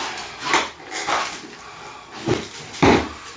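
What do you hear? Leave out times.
Hand trowel scraping and smoothing wet floor-leveling compound across the subfloor in short, irregular strokes.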